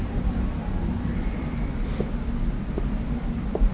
Aarau, center, night, Schweiz - nacht3
One is looking for cigarettes, the walker comes home...